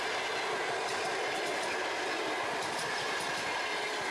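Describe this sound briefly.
Passenger coaches of a long-distance express train rolling past close by at speed: a steady loud rumble and clatter of wheels over the rail joints, with a faint thin wheel squeal.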